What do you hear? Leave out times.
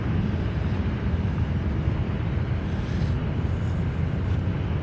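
Steady low rumble of road traffic, an even noise with no distinct events.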